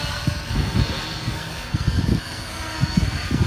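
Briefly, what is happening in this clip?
Align T-REX 550L Dominator electric RC helicopter flying overhead: a steady high whine with rotor sound that sweeps up and down in pitch as it manoeuvres.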